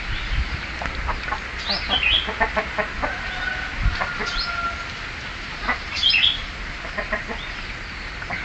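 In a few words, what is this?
animal calls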